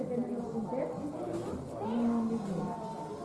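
Indistinct voices talking, with one longer drawn-out vocal sound a little past the middle.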